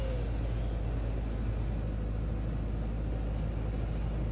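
Boat engine running steadily, a low drone heard from on deck.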